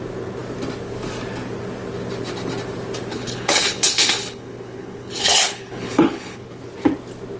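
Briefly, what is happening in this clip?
Handling noise from a tape measure and a loose wooden slat on a plywood pallet deck.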